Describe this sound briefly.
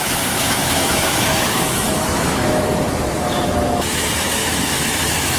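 Thin waterfall pouring onto rock: a steady rush of falling water.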